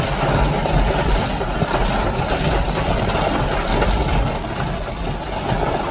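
BMW 550i GT with its twin-turbo V8 running in heavy rain: a steady wash of rain and water noise over a low engine hum.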